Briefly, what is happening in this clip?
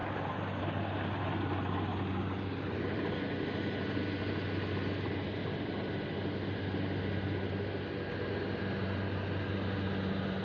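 Kubota rice combine harvester running under load as it cuts and threshes rice.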